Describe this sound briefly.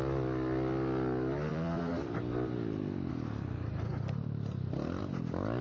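Honda CRF110F pit bike's small single-cylinder four-stroke engine, ridden hard in a race, revving up and down over and over as the throttle opens and closes through the gears.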